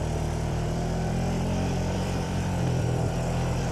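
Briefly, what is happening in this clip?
ATV (quad bike) engine running while being ridden over a rough dirt trail, its pitch shifting with the throttle.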